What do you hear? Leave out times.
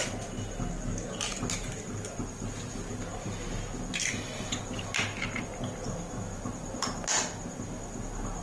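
Eggs tapped against the rim of a stainless steel plate and cracked open.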